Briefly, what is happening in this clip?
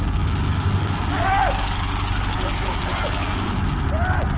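A low, steady rumbling drone in the stage sound score.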